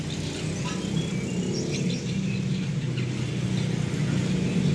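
A motor vehicle's engine running nearby, a low hum that grows steadily louder, with faint bird chirps above it.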